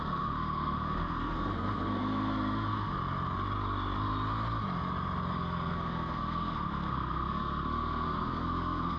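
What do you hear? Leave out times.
Dirt bike engine running steadily under way on a trail.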